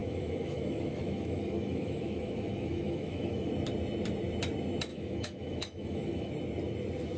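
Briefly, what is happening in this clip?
Hand hammer striking a punch held on a glowing block of wrought iron on a steel anvil, in separate sharp metallic blows.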